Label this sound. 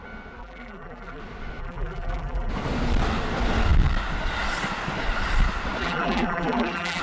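train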